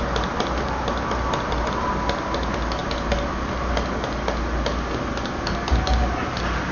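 Plastic stylus nib of a battery-less pen tapping on a pen display's matte glass screen, a run of rapid, irregular faint ticks as dots are stippled onto it.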